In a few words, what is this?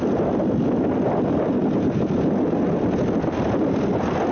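tractor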